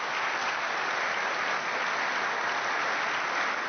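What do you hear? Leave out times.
A large seated audience applauding, many hands clapping together.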